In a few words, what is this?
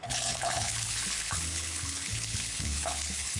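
frying onions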